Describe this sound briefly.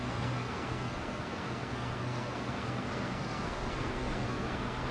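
Diesel locomotive engines running at a steady pitch: a low, even hum under a steady rushing noise.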